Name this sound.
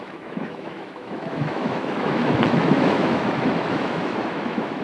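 rushing noise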